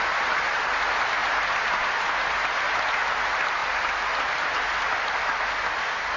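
Audience applauding steadily, dying down slightly near the end.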